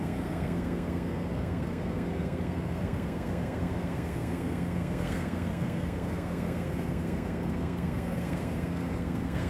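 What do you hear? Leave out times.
Honda Gold Wing GL1500's flat-six engine idling steadily as the heavy touring bike is slowly manoeuvred.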